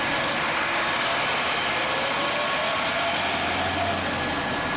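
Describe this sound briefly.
Diesel engines of parked fire apparatus running at idle close by, a loud, steady drone with faint voices under it.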